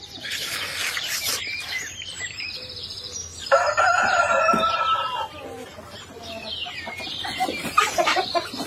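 Chickens in a pen: a rooster crows once, a single call of about a second and a half starting around three and a half seconds in. Clucks and short squawks follow near the end as the flock is disturbed.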